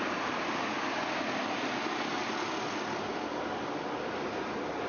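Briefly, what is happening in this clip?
Large Fendt tractors towing trailed farm machinery, Pöttinger forage wagons and a Claas rotary rake, driving past one after another at road speed. Their engines and big tyres make a steady, loud noise on the asphalt.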